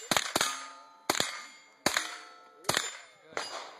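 Rapid gunshots fired at steel plate targets, about six shots in the first three seconds at an uneven pace, with the steel ringing after hits. This is a timed steel-shooting run that finishes in about four seconds.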